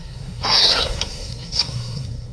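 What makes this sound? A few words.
RC car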